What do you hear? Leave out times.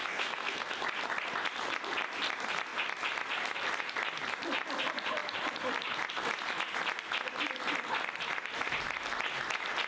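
Audience applause.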